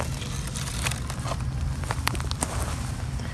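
Dry pine needles and leaf litter rustling and crackling as they are disturbed by hand, with a few sharp clicks scattered through.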